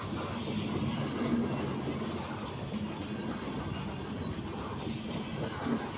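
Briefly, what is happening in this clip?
Boxcars of a CSX mixed manifest freight train rolling past close by: a steady rumble of steel wheels on rail.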